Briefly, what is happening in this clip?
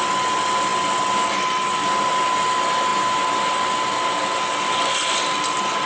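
Milling machine spindle running with a steady whine while drilling holes in a metal part.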